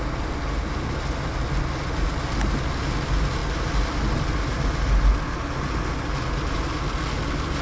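Heavy rain in a downpour: a steady hiss with a low rumble underneath.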